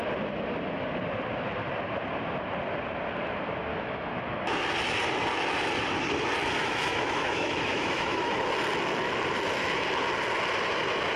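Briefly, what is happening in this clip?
Steady, loud jet noise from a low-flying F-35B and its F135 engine as it slows toward a hover.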